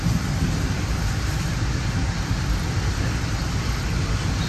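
Steady low rumble of a Metro-North commuter train running along the track, heard from inside the passenger car.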